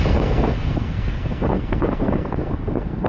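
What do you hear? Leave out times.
An aircraft passing and receding.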